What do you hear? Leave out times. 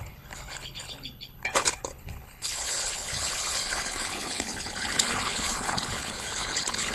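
A few sharp clatters of crab shells against an aluminium pot.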